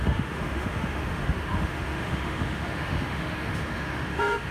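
Street traffic noise, a steady low rumble of nearby engines and road noise, with one short horn toot about four and a half seconds in.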